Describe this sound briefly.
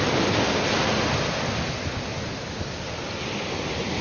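Small waves breaking at the shoreline and washing up over sand.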